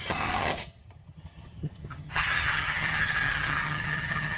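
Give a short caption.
Power tool running in two bursts.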